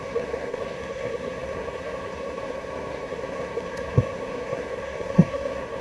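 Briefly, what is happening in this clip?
Steady whirring, fan-like noise with a thin, high, steady whine through it, and three short soft knocks.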